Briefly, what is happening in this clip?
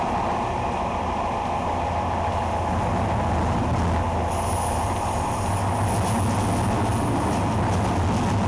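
Train running steadily along the line, heard from the driving cab: a loud, steady mix of motor hum and wheels on the rails.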